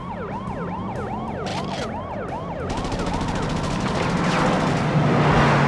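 Police car sirens wailing in quick, repeating up-and-down sweeps, two sirens at different pitches. A couple of sharp cracks come about one and a half seconds in, then rapid gunshots, and the din grows louder near the end.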